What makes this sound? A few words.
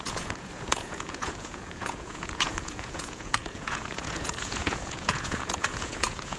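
footsteps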